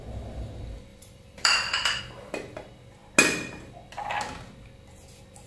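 Kitchenware being handled: a small bowl, a steel mixing bowl and a spoon at a plastic salt jar. Two sharp clinks about two seconds apart, each ringing briefly, with softer scraping and handling sounds around them.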